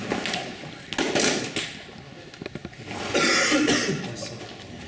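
A few short coughs, with some faint taps in between.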